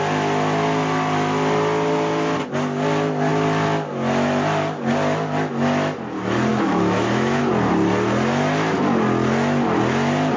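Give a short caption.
LS V8 engine of a lifted Chevy Silverado mud truck on giant tires, revving hard as it churns through a mud pit, with the spray of slung mud.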